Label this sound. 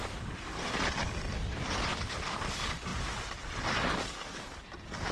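skis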